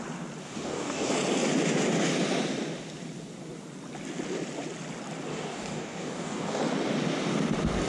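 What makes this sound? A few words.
waves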